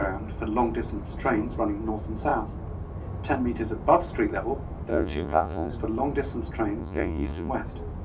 Spreebogenpark, Berlin, Germany - Boat Ride On Spree
7 October, 11:06